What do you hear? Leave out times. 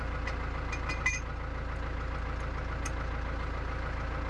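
New Holland TD85 tractor's turbo diesel engine idling steadily.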